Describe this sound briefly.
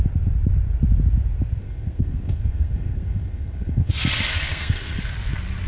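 A low rumble with scattered knocks.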